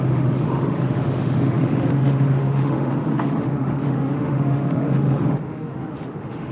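Camper van's engine and road noise heard inside the cab while driving: a steady low drone that drops off abruptly about five seconds in.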